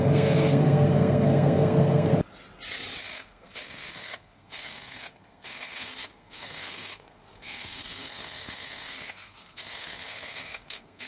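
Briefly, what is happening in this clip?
Spray paint hissing onto small diecast model parts.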